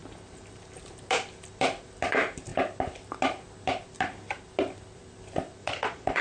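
Black plastic slotted spoon scraping and knocking against a plastic mixing bowl, a dozen or so sharp irregular clicks with wet dabs, as a tuna, sweetcorn and mayonnaise mixture is scraped out of the bowl into a pan of pasta.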